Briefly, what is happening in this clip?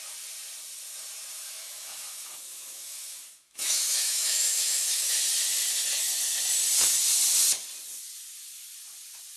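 Plasma cutter cutting through the thin steel of a car's C-channel frame cross member.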